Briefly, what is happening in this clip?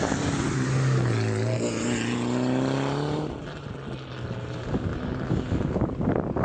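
Rally car engine running hard on a gravel stage.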